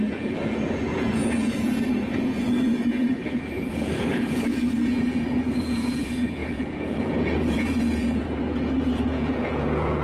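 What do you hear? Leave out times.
LHB passenger coaches rolling past at close range: a loud steady rumble of wheels on rail, with thin squeals from the wheels now and then.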